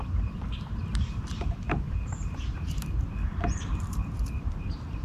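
Small clicks and ticks of a fishing hook being worked free of a small largemouth bass's mouth by hand, over a steady low rumble, with a few faint bird chirps.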